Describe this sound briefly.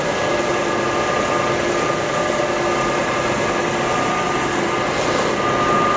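Timesaver 37-inch single-head wide belt sander running steadily, a continuous machine hum with several steady tones.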